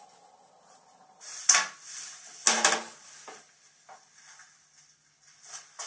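A few knocks and clattering bangs in a small room, two loud ones about one and a half and two and a half seconds in, the second ringing briefly, then fainter taps.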